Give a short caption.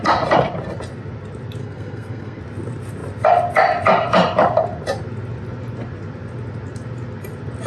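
Mostly quiet room tone.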